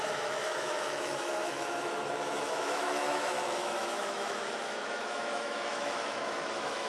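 Four-engine 1/10-scale RC model Lockheed Super Constellation flying overhead, its engines and propellers giving a steady drone made of several overlapping tones that drift slightly in pitch.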